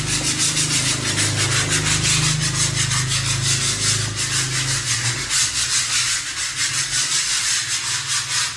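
Rhythmic rubbing strokes of hand sanding on wood, fast and even. A low hum sits under it and drops away about halfway through.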